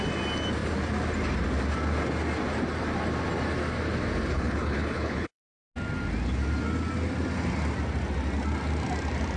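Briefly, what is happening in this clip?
Diesel engines of an SDLG wheel loader and a dump truck running steadily under work load, with a constant low drone as the loader pushes broken rock.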